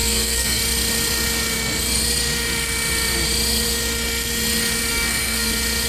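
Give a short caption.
RC model helicopter's motor and rotor whining steadily as it hovers low.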